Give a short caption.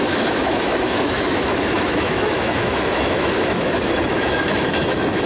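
Freight train of tank cars and high-sided gondolas rolling past on the rails: a loud, steady rumble of wheels and cars passing by.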